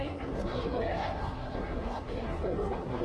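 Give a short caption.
Crowd of bystanders talking over one another in an unbroken babble, with a steady low hum underneath.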